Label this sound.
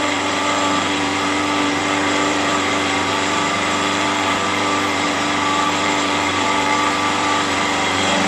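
milling machine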